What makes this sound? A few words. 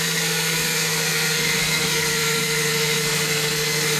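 drill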